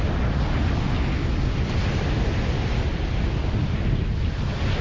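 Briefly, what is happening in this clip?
Small waves breaking and washing up on a sandy shore, with wind buffeting the microphone into a steady low rumble.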